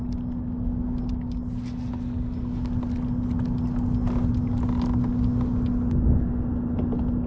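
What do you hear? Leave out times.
A motor hums steadily at one unchanging pitch over a low rumble, with scattered small clicks and knocks on top.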